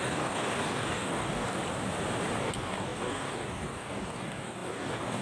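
Surf washing on a rocky, pebbly shore with wind on the microphone: a steady rush of noise, with a single sharp click about two seconds in.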